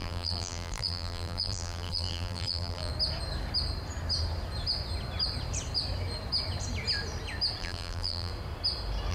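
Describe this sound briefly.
Natural outdoor ambience.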